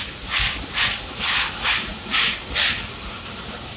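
Dixiana, a Shay geared steam locomotive, working under steam: exhaust chuffs from its stack about two a second, which stop about three seconds in, leaving a softer steady hiss.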